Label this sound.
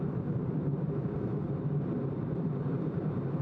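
car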